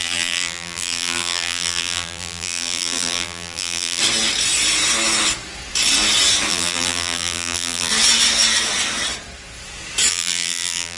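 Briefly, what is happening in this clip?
Handheld angle grinder cutting into a light steel roof-truss frame: a loud, hissing grind that stops and starts again many times.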